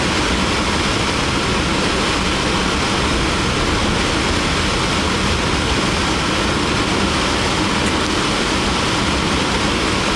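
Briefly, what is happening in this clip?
Steady rush of air past a Kitfox light aircraft gliding with its engine shut off, a deadstick descent with the propeller not driven.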